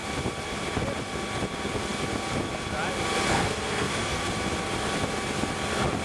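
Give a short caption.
Ski boat's engine running steadily at towing speed, with a steady whine over the rush of wind and churning wake water.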